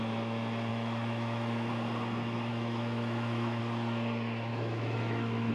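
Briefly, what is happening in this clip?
Stihl BR700 backpack leaf blower's two-stroke engine running at full throttle, a steady high drone.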